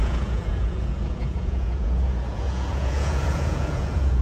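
Steady low rumble of a moving vehicle heard from inside the cabin: engine and road noise with a hiss of air over it.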